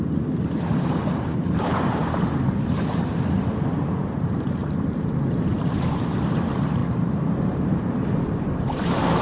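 Ocean waves washing onto a beach: a steady low rush of surf, with a louder wave breaking about one and a half seconds in and another near the end.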